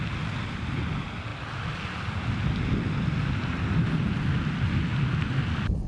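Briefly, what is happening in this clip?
Wind buffeting the microphone as a steady low rumble, over an even hiss of spraying water from a pond fountain.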